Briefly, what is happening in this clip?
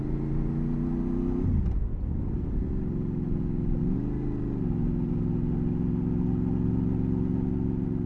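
Motorcycle engine running under way.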